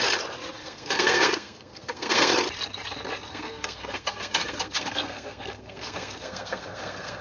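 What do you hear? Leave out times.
Hand trowel scraping and smoothing wet concrete along the top of a wooden form.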